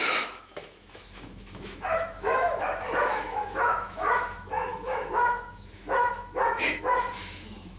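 Young dog whining in a run of short, high-pitched yips, about two a second, from about two seconds in until near the end. A short breathy burst of noise comes right at the start.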